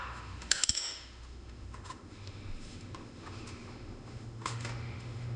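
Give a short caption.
Socket ratchet clicking while backing off the exhaust mounting bolt and nut on a motorcycle. It starts with scattered clicks.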